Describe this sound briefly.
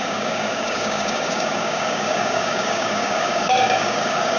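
Arzum Çaycı electric Turkish tea maker heating water.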